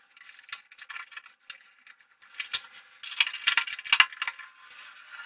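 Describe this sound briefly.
Hand work on the fittings of a wall-mounted electric instant water heater.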